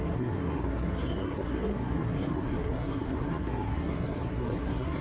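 Steady outdoor background rumble, strongest in the low end, with a faint steady hum and no distinct events.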